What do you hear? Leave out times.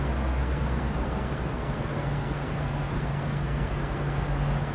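Steady city street ambience: a low, even hum under the noise of distant traffic.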